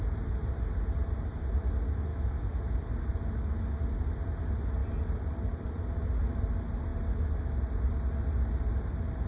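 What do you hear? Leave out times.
Steady low rumble with a constant machinery hum from a docked cruise ferry and idling cars queued to board.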